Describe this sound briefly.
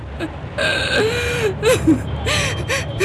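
A young woman sobbing and gasping for breath in short broken cries.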